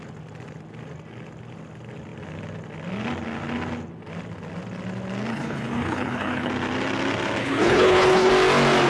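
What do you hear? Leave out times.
A vehicle engine speeding up.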